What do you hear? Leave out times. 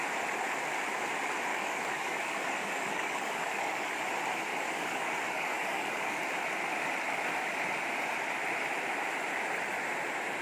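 Shallow river rushing over rocks in rapids: a steady, even rush of water.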